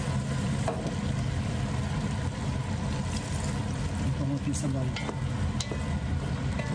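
Bottle gourd and meat sizzling as they sauté in a pot, stirred with a wooden spatula that scrapes and clicks against the sides. Water is poured into the pot about halfway through. A steady low rumble runs underneath throughout.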